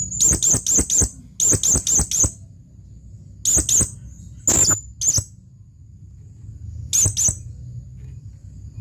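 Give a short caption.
Male blue-crowned hanging parrot (serindit) calling.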